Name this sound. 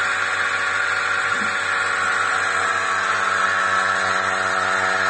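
vacuum pump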